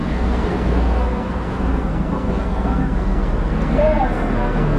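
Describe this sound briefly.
Steady low rumble of road traffic.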